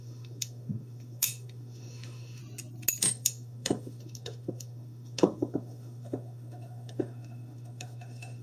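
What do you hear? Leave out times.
Small steel puller jaws and fittings clicking and clinking against each other as they are fitted by hand into a slide hammer's three-jaw puller head, in irregular taps with a few louder clinks.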